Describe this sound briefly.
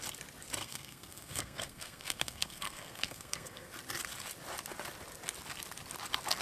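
A knife slicing through roast venison with a crusty outside on a wooden slab: irregular crisp crackling with many small clicks.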